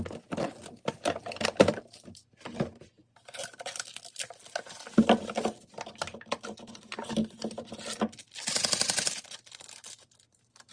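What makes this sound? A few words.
tap water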